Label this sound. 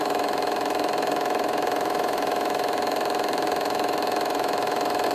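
film projector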